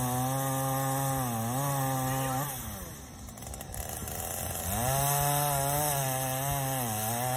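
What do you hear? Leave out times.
Chainsaw engine revving briefly.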